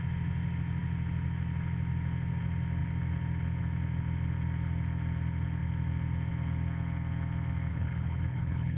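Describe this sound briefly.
Light aircraft engine and propeller running steadily in level flight, heard from a camera mounted on the airframe.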